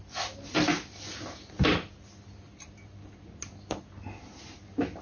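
Scattered faint clicks and light knocks of cameras being handled on a tabletop, the loudest about one and a half seconds in and two sharp ticks around three and a half seconds in.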